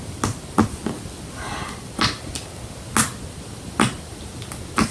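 Homemade slime being squeezed and pressed in the hands, giving about seven sharp, irregularly spaced clicks and pops, the loudest a little past three seconds in.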